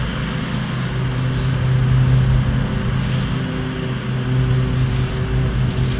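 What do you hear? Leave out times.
A small engine running steadily, a low hum that swells and eases slightly in loudness.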